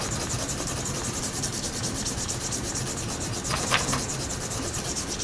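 A wooden spoon rubbed quickly back and forth over paper on a lino block, a steady, fast scratchy rubbing. It is burnishing the drawing down so the image transfers onto the linoleum.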